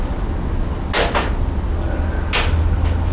Jana III Sobieskiego housing complex - roof after rain
raindrops falling from trees on a tin roof of a shed that holds garbage containers. also sounds of traffic from a main street nearby and some late evening sounds from the surrounding buildings. (roland r-07)
31 May 2019, 22:16